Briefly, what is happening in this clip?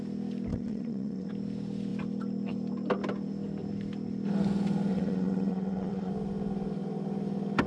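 Small boat's outboard motor running steadily at low speed.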